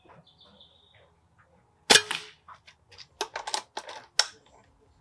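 Walther Reign .177 pre-charged pneumatic air rifle firing one shot about one and a half seconds in: a sharp crack with a short ring after it. About a second later comes a quick run of several sharp clicks.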